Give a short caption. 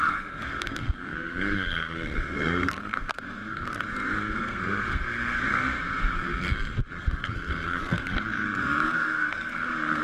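Motocross bike engine heard close up from a handlebar-mounted camera, revving up and dropping back over and over as the rider accelerates, shifts and brakes around the track. Frequent sharp knocks from the bike over rough ground.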